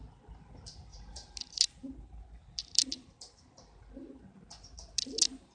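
Pigeon cooing softly in low calls repeated about once a second from about one and a half seconds in, mixed with sharp clicks and taps of a pigeon walking and pecking on a wooden floor; the loudest taps come about one and a half, two and a half and five seconds in.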